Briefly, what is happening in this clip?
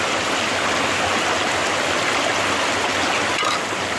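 Stream water flowing and rushing steadily.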